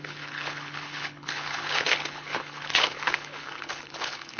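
Plastic mailing bag crinkling and rustling as it is pulled open by hand, with a few sharper crackles.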